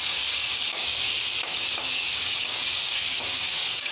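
Chicken pieces sizzling as they fry in hot oil in a wok, a steady hiss, with a few faint scrapes of a steel spatula stirring them.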